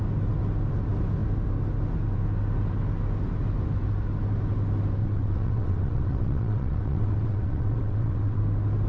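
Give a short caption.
Mazda MX-5's four-cylinder engine heard from inside the cabin, pulling hard as the car accelerates.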